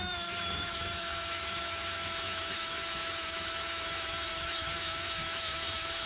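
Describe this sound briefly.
Milwaukee cordless drill spinning a rubber decal-eraser wheel pressed against a truck's painted body panel, rubbing off pinstripe decal. The steady motor whine and rubbing run continuously.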